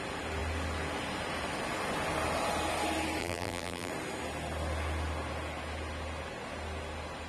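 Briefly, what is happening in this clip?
Kawasemi Yamasemi KiHa 47-based diesel railcar pulling away from the platform.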